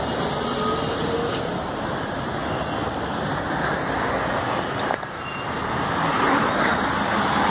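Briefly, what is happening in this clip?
Street traffic: car and van engines running and passing.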